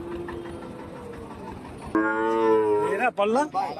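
A cow moos once, starting suddenly about two seconds in: a loud, steady, held call of nearly a second, followed by a man's voice.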